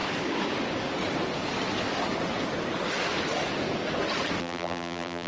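Steady rushing background noise with a few sharp clicks and knocks scattered through it, the loudest about three seconds in.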